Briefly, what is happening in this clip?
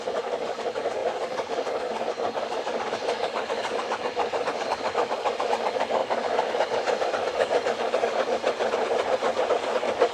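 Narrow-gauge steam locomotive working a train, its steady running sound slowly growing louder.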